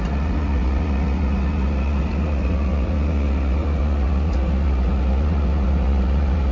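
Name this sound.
excavator engine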